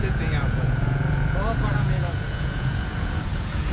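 Loud, steady construction noise: a continuous low rumble with a steady high tone on top, drowning out a man's speech, which comes through only faintly.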